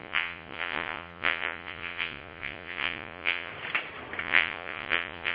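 Irregular clicks and taps, about two a second, from a six-month-old basset hound puppy at play, starting about half a second in.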